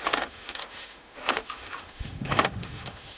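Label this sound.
sewer camera cable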